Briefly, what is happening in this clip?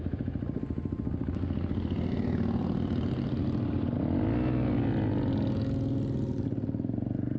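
Motorcycle engine running while riding, its pitch rising and falling again and again with throttle and gear changes.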